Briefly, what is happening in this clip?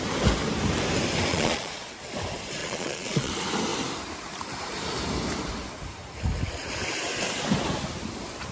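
Sea waves and wind, with wind buffeting the microphone in gusts and a few low thuds.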